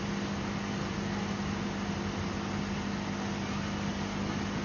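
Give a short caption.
Steady machine hum: a constant low drone with a faint even hiss, unchanging throughout.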